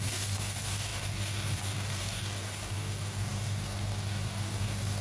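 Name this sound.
frying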